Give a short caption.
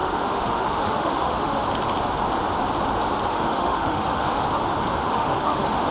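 Steady rush of heavy rain and running floodwater on a city street.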